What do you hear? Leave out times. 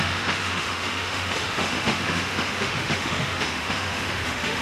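Blue 24-series sleeper coaches rolling slowly past, their wheels clacking over rail joints, over a steady low hum.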